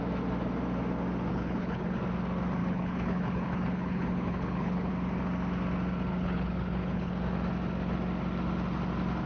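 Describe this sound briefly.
Wood chipper's gasoline engine running steadily with a popping carburetor, the sign of a mixture that is too rich.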